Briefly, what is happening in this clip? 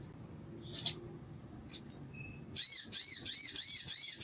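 Male olive-backed sunbird singing.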